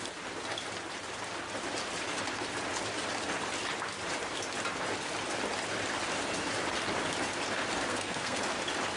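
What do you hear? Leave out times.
Steady rain falling on wet concrete and an old rusty metal gate, a dense hiss dotted with many close, sharp drop splashes.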